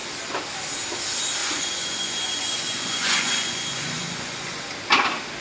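Steady hiss of background noise with a few knocks from the aluminium scaffold tower as a worker climbs down its internal stairway, the loudest a single sharp clank about four and a half seconds in.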